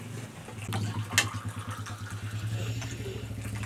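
Tea pouring from a metal kettle into small glasses, with two sharp knocks of a metal spoon against a pot of rice about a second in, over a low steady hum.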